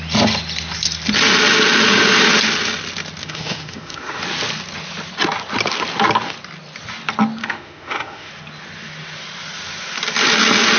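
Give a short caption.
Dry black radish seed pods crackling and snapping as they are crushed by hand over a bucket.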